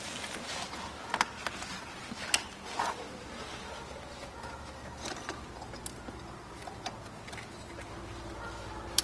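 Scattered light clicks and handling noises as plastic wiring connectors are pushed onto the ignition coils of a Toyota 1MZ-FE V6 engine.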